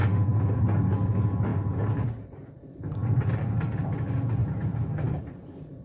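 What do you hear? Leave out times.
Sharp ES-F950P-GY top-loading washing machine agitating a wash load.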